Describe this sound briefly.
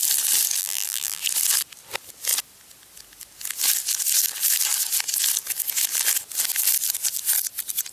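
Plastic chocolate-bar wrappers and a Kinder Maxi multipack bag crinkling and rustling as they are handled, in quick bursts.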